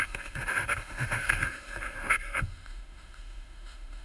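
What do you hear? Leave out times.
Snow swishing and spraying as a rider turns down a powder slope, with wind rushing over the action camera's microphone.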